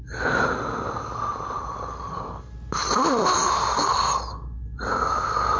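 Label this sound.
snoring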